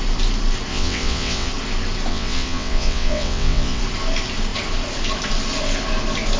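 Water running from a hose held against a wet cat's fur, splashing steadily onto a tiled shower floor.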